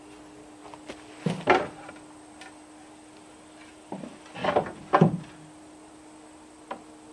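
Wooden knocks and bumps of timber being handled and fitted into a frame, the loudest about one and a half seconds in and a close pair about four and a half seconds in.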